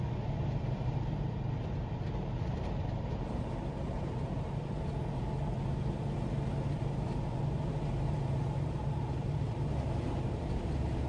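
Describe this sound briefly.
Semi-truck engine running, heard outside beside the trailer.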